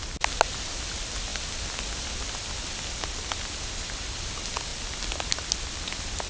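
Steady light rain falling, with a few sharp ticks of single drops landing close by: two about half a second in and several more near the end.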